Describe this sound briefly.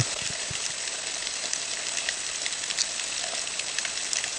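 Underwater reef ambience: a dense, steady crackle of tiny clicks from snapping shrimp.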